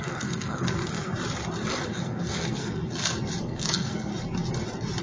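Knife cutting through the crisp fried breadcrumb crust of a chicken roll: faint crunching and crackling, with a few sharper crunches between about one and a half and three and a half seconds in.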